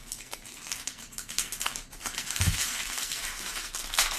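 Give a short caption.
Foil trading-card pack wrappers crinkling and tearing open in the hands, with many short sharp crackles and now and then a soft knock on the table.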